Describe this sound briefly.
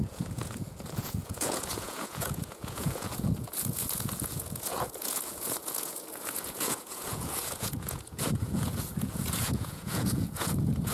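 Boots walking and shifting on a snow-covered stack of dry hay: irregular crunching and rustling of hay and snow underfoot.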